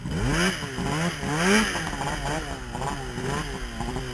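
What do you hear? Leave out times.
2011 Polaris RMK Assault 800 snowmobile's two-stroke twin revving hard.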